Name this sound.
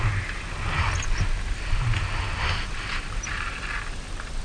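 gravel crunching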